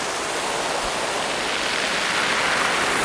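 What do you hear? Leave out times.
A soft, even wash of noise like distant surf.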